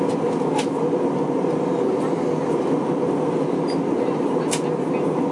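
Steady in-flight cabin noise inside an Airbus A321-231: the drone of its IAE V2500 turbofan engines mixed with the rush of air along the fuselage, with a steady hum. A couple of faint clicks are heard, about half a second in and near the end.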